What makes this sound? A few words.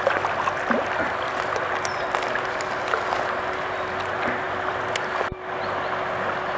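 fish splashing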